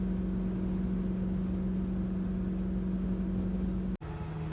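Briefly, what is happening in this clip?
Chevy C10 pickup's engine and road noise at highway cruising speed, heard from inside the cab as a steady drone.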